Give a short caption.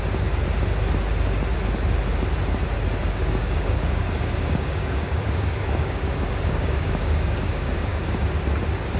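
Airbus airliner on its landing rollout, slowing and turning off the runway: a steady low rumble of the engines and the rolling airframe heard from inside, with a faint steady hum.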